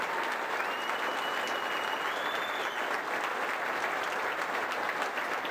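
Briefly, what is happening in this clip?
Audience applauding steadily.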